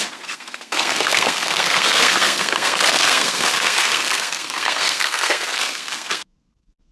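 Plastic sled dragged over snow along with crunching footsteps, a steady crackling hiss that cuts off suddenly near the end. Before it, a short rustle of items being dropped into the sled.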